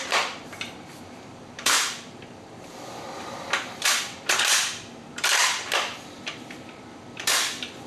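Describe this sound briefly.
G&G Kar98k CO2 airsoft bolt-action rifle being fired and its bolt cycled.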